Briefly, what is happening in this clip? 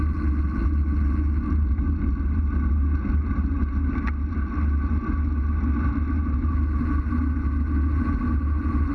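Wind noise on the microphone of a bicycle-mounted camera during a fast road-bike descent: a steady, loud low rumble with a steady hum over it.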